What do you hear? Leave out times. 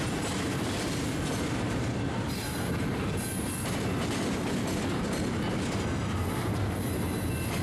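A train's cars rolling steadily past, wheels clicking over the rail joints, with brief high squeals from the wheels now and then.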